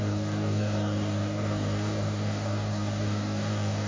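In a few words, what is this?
car engine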